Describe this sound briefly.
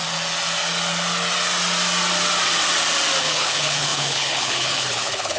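Pulling tractor's diesel engine at full throttle, dragging a weight-transfer sled.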